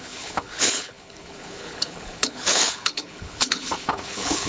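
Metal hand tools clinking: combination wrenches and sockets handled on a tool tray, a series of separate sharp clinks with a few short rustles between them.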